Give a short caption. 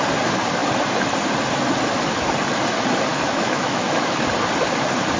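Stream flowing over rock slabs and small cascades: a steady, even rush of water.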